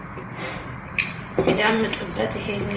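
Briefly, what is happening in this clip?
Wooden rolling pin rolling dough thin on a hard board.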